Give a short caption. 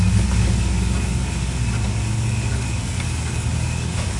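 Treadled spinning wheel turning steadily, set on its smallest, fastest whorl, giving a low uneven rumble with a few faint clicks.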